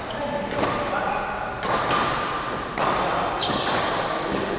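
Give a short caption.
Badminton rally.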